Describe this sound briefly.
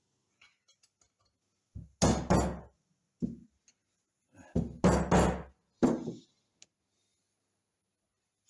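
Irregular hammer knocks and metallic clinks, a dozen or more blows, some in quick pairs, with quiet gaps between, as a part is tapped home into the heated Triumph Trident gearbox inner casing.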